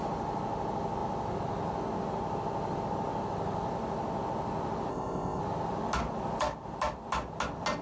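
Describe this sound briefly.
Wooden mallet striking thin sheet steel laid over a steel beam, folding the edge of a sheet-metal tray.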